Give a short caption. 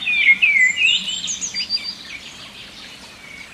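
Birdsong: several birds chirping and trilling in high notes.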